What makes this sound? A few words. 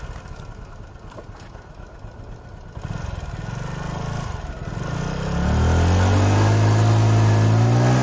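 motorcycle engine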